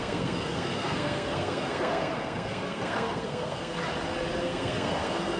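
Victorian steam beam pumping engine running under steam, a steady mechanical clatter and hiss that swells rhythmically about once a second with the motion of its valve gear.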